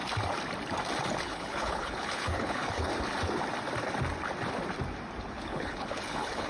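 Water splashing and rippling around a dog swimming in a river, with irregular low thuds.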